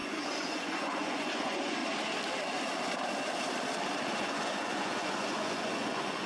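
Steady background noise with a faint, high, steady whine running through it; no distinct event stands out.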